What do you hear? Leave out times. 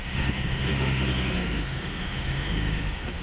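Rock-crawler buggy's engine running at low revs while crawling over boulders, revved up in short surges several times as the rig climbs.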